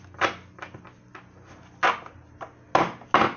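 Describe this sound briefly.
Tarot cards being handled and set down: a string of light, irregular taps and clicks.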